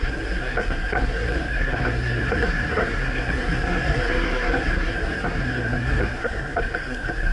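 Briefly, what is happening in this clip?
A vehicle's engine running steadily as it drives along a rough dirt track, with scattered knocks and rattles from the bumps and some wind on the microphone.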